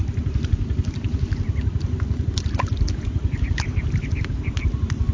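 Hands scooping and patting wet mud, with small wet clicks and slaps over a steady low rumble of wind on the microphone. Past the middle comes a quick run of short chirping calls from an animal.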